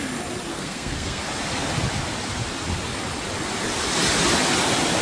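Surf washing onto a sandy beach, a steady rush that swells louder about four seconds in, with wind buffeting the microphone.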